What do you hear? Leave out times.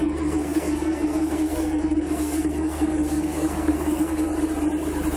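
Ferry's engines running steadily under way: a constant hum holding one pitch, with a deep rumble beneath it.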